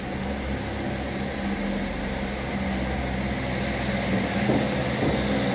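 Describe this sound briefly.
Car engines and tyres running in an underground car park.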